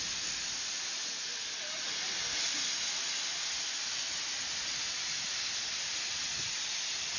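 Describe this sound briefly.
Steam hissing steadily from a narrow-gauge steam locomotive's open cylinder drain cocks as it moves slowly.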